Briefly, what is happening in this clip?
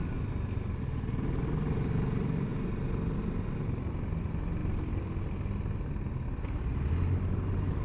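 BMW G310GS single-cylinder motorcycle engine running at low road speed, heard from the rider's position along with wind noise.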